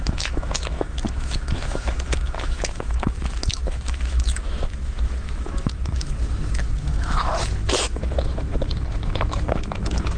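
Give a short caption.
Close-miked eating of layered crêpe cake with cream filling: soft bites, chewing and sticky, wet mouth clicks and smacks, irregular throughout, over a steady low hum.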